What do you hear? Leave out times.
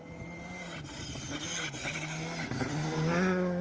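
Rally car engines at full throttle on a gravel stage, revving up and dropping in pitch at gear changes.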